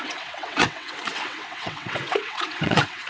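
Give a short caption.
Shallow rocky stream running steadily, with irregular splashes and knocks from wading and moving stones in the water.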